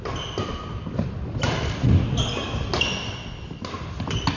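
Badminton rally: several sharp cracks of rackets striking a shuttlecock, with short squeaks of court shoes on the wooden floor, echoing in a large gym hall.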